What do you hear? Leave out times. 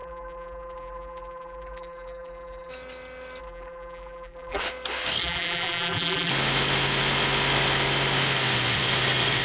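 Homemade band sawmill starting up abruptly and running with a steady hum.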